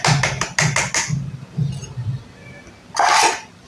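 Sharp taps on an upturned electric chopper bowl, knocking ground dried onion powder out onto a plate: a quick run of about eight taps in the first second or so. A short scraping rustle about three seconds in.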